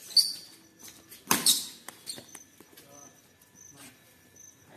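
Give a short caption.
Badminton doubles rally on a concrete court: a long string of sharp racket-on-shuttlecock hits with shoe scuffs between them.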